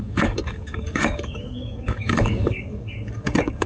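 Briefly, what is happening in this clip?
Small kitchen knife slicing a vegetable on a miniature wooden chopping board.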